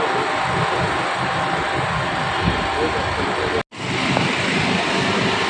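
Steady outdoor city-street noise: traffic hum and wind on the microphone, with faint voices underneath. It cuts to silence for an instant about three and a half seconds in, then carries on.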